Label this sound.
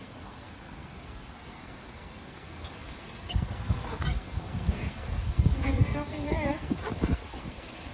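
wind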